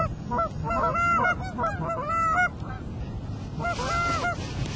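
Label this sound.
goose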